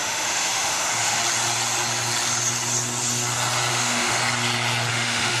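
An engine running steadily: a low, even hum that settles in about half a second in, under a rushing hiss.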